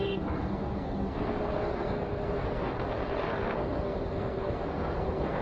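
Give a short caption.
KTM Duke 125's single-cylinder engine running under way.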